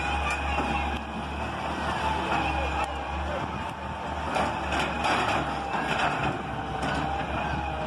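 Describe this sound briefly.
Hitachi EX200 excavator's diesel engine running with a steady low hum as its bucket breaks down concrete-block house walls.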